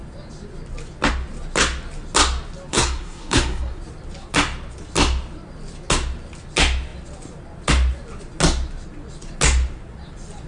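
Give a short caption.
Clear hard plastic trading card holders clacking against each other as a stack of cased cards is flipped through one at a time.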